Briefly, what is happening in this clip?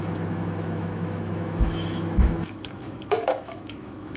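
Soup being ladled from a pot into a ceramic mug: wet pouring and dripping.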